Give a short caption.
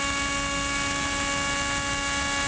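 AXN Floater Jet RC plane's electric motor and propeller spinning up sharply, a rising whine that levels off into a steady high tone, with loud wind rush over the camera mounted on the plane.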